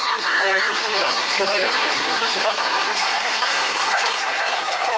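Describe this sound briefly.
A crowd of spectators talking and calling out over one another, loud and continuous.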